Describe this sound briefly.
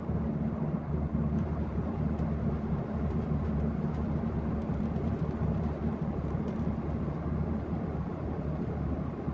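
Ride ambience inside a moving bus: a steady low rumble of engine and road noise that never lets up.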